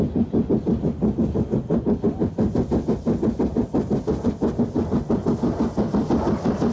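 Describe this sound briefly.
Great Central 'Director' class two-cylinder 4-4-0 steam locomotive working a passenger train, its exhaust beats coming fast and even and growing louder as it approaches.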